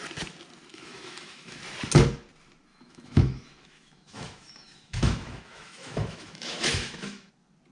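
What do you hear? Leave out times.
Unpacking a Picobrew Z1 brewing appliance on a countertop: irregular knocks and thunks as the unit and its foam packing end caps are handled and set down, with rustling of foam and paper between them.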